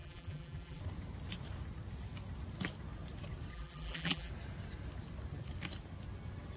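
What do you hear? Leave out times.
Steady high-pitched insect chorus over a low steady rumble.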